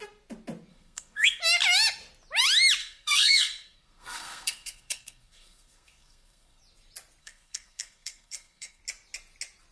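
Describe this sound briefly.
Indian ringneck parakeet vocalizing: a few low mumbled, speech-like syllables.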